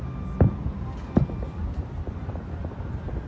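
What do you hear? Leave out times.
Distant fireworks shells bursting: two loud bangs.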